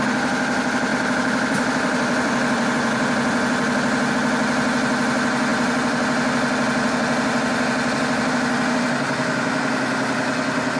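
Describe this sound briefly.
1994 Hyster H12.00XL forklift's Perkins diesel engine running.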